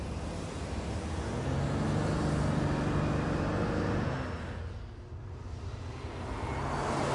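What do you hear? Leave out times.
Audi e-tron Spyder concept car driving up and past.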